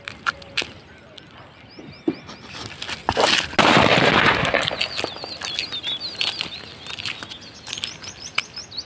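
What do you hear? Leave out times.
A 'Money Bank' novelty firework box going off: a few small pops.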